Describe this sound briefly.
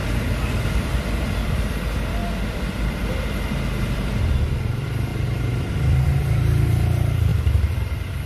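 An old truck's engine running steadily.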